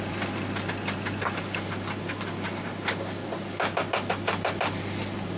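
Rhinowares hand coffee grinder being handled and taken apart: a few faint clicks, then about seven sharp clicks in quick succession a little past the middle.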